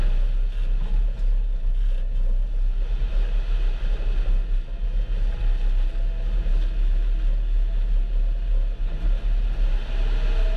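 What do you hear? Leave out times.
Diesel engine of farm machinery running steadily while loading a feed mixer wagon.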